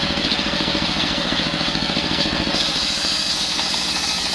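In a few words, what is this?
circular saw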